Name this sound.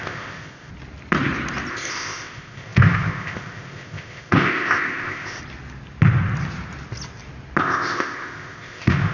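tennis ball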